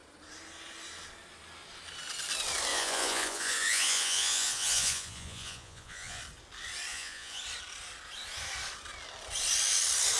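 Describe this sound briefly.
Radio-controlled car running across asphalt: its motor whines up and down in pitch and its tyres rumble, the sound swelling and fading several times as it passes close and drives away.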